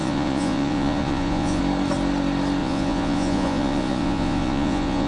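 Small engine running steadily at an even speed, a constant hum that does not change in pitch.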